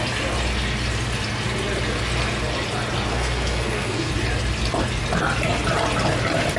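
Home-canned potato chunks tipped from a glass jar into a cast-iron skillet of hot oil. A run of irregular plops and splatters starts about four and a half seconds in, over a steady faint hiss from the pan.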